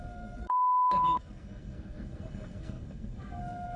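A loud, steady high beep lasting about two-thirds of a second, about a second in, with the other sound cut out beneath it: an edited-in bleep. Under it runs the steady rumble of a passenger train carriage in motion.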